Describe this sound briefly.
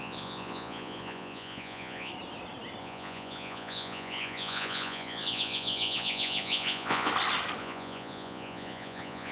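Songbirds chirping over a steady outdoor hiss, with two stretches of rapid trilling.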